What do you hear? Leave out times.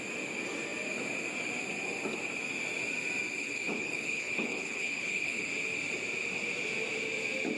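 E235 series electric train pulling away from a platform: a faint motor tone rises slowly in pitch as it accelerates, with a few clunks from the wheels over rail joints, under a steady high-pitched tone.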